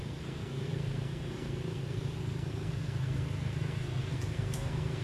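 Steady low rumbling hum, with two faint clicks near the end.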